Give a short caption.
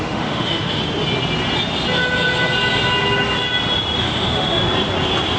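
Mi-171Sh transport helicopter passing slowly: a steady rushing of its rotor and twin turboshaft engines, with high steady tones that come and go.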